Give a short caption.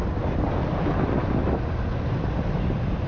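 Steady, loud wind buffeting on a hood-mounted camera's microphone as a Dodge Ram 3500 pickup drives a dirt off-road track, with the truck's low running rumble beneath it.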